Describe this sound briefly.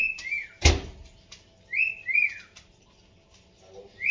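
A bird calling over and over.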